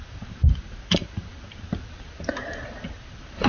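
A few faint clicks and a soft rustle as fingers work a squid jig free of its packaging.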